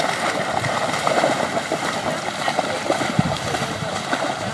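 Several dogs wading and swimming through shallow river water, with continuous irregular splashing.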